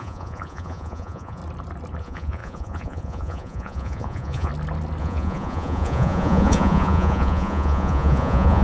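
A metal spoon stirring and lifting pieces in a pot of simmering curry goat, with wet sloshing and bubbling in the thick gravy. It gets louder over the second half.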